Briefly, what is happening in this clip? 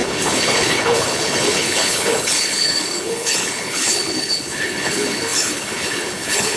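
Freight train rolling along, its steel wheels squealing against the rails over a steady rumble and clatter of the cars. The squeal and rumble keep on without a break.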